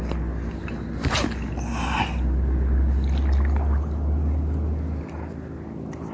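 Boat engine running with a steady low drone, easing off about five seconds in; a single sharp click about a second in.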